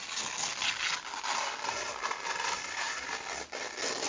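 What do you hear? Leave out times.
Clear protective plastic film being peeled off a TV's glossy plastic back panel: a continuous crackling, rustling peel.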